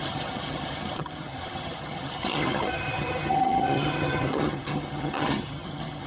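Local electric train's sliding passenger doors closing at a station stop: a sharp click, then several knocks as the doors shut, with a short beep in between.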